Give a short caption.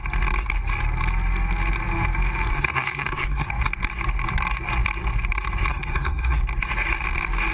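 An ATV engine running steadily as the quad rides along a dirt trail, a loud low rumble mixed with wind and rushing noise on the vehicle-mounted camera's microphone.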